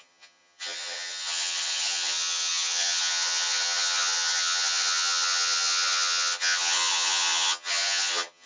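Power drill running with a spiral wood bit boring into the end of a wooden curtain rod. It starts about half a second in, a little softer at first and then steady and louder, and stops shortly before the end.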